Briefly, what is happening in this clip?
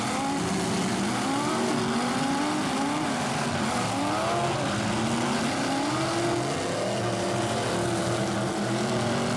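Several demolition-derby pickup truck engines revving up and down over and over as the trucks ram each other.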